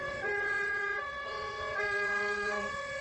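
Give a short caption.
Trucks driving past in a convoy, engines and tyres running.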